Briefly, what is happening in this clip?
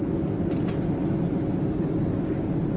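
Steady cabin noise of a jet airliner in flight.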